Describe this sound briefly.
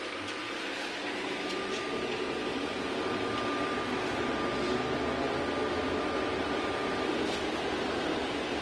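Cabin noise of a VMZ-5298-20 trolleybus pulling away from a stop and driving on.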